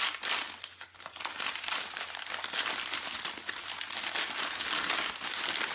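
Packing paper rustling and crumpling in the hands as it is pulled out of a case, in irregular crinkles.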